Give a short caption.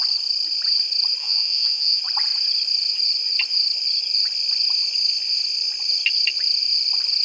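Night chorus: insects keep up a steady, fast-pulsing high trill, while frogs call with short chirps and clicks scattered throughout.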